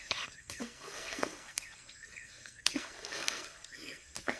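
River water splashing and sloshing several times, with a few sharp knocks and short high chirps repeating in the background.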